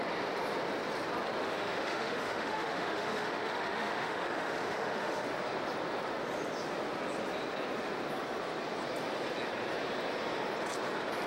hagia sophia, istanbul - Istanbul, hagia sophia
inside the church, may 2003. - project: "hasenbrot - a private sound diary"